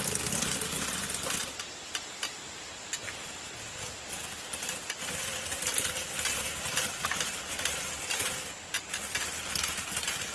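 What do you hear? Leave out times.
Cassava slicer's spinning blade disc cutting fresh cassava roots into chips: a continuous rasping, chopping noise dense with small clicks.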